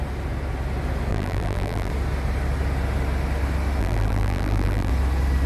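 2015 Isuzu NPR gas truck's 6.0-litre V8 petrol engine idling steadily, a deep even hum that grows slightly louder.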